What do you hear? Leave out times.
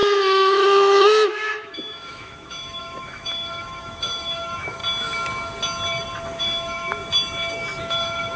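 Steam whistle of the Union Pacific No. 119 replica 4-4-0 locomotive: a short blast.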